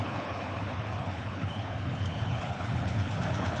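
Steady crowd noise in a football stadium, an even din of the spectators, with a faint thin high whistle-like tone for about a second around the middle.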